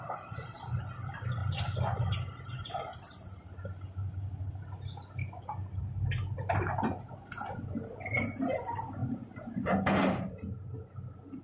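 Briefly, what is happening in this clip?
Hitachi ZX200 hydraulic excavator running with a steady low diesel hum while its bucket works through rocky, muddy ground.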